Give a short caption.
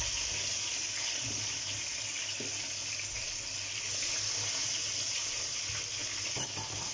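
Oil sizzling steadily under milkfish pan-frying.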